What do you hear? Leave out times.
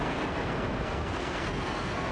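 Jet airliner's engines running loud and steady as it passes.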